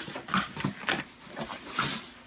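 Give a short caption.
Handling noise from fitting a seat cushion cover onto a car seat: scattered clicks and knocks as the cover is hooked and worked into place.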